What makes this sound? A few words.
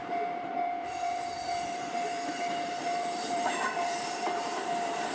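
level crossing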